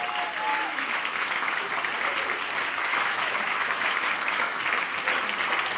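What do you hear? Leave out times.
Audience applauding steadily after a wind band's performance.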